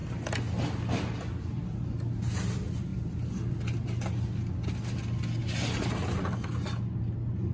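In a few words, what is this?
store ambience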